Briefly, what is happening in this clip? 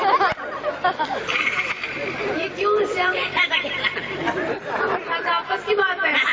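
Speech only: stage performers talking back and forth into microphones over a public address system.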